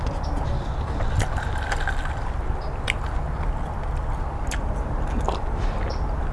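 Chewing, then sips from a glass of iced cola, with a few sharp light clicks, over a steady low background rumble.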